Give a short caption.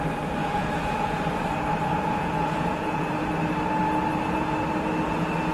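Sapporo Municipal Subway Tozai Line 8000-series rubber-tyred train running through the tunnel, heard from inside the car: a steady rumble with a motor whine that rises slowly in pitch as the train gathers speed.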